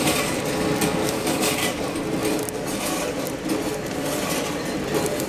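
Steady running noise of a street chestnut-roasting stall, with light scattered clinks of metal and chestnuts.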